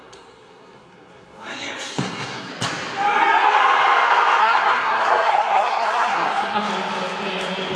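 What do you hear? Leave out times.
Indoor futsal match.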